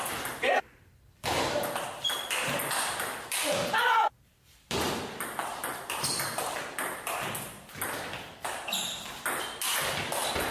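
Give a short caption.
Table tennis rallies: the ball clicking back and forth off the bats and the table in quick exchanges, broken by several short silent breaks.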